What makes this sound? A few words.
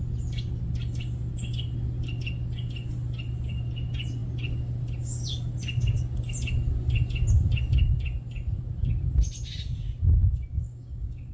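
bird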